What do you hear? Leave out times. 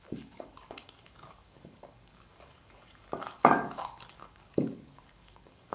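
A dog chewing and gnawing cooked pork trotter bones, with irregular crunches and bites.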